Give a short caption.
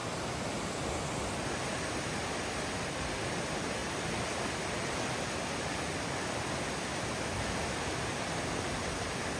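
Muddy floodwater rushing steadily down a normally dry creek bed in a flash flood.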